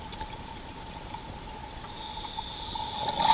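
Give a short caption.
Underwater sound through a dive camera: a steady hiss with a faint constant tone and scattered small clicks.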